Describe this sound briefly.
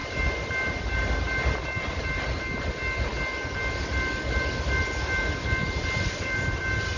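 Freight train of autorack cars rolling past: a steady low rumble of steel wheels on rail. Over it the grade-crossing warning bell keeps up a steady high ringing tone.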